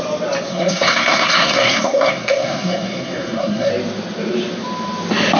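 A small amount of liquid poured from a small glass into a plastic tub of cabbage juice: a faint splashing trickle lasting about a second, followed by a single knock near the end.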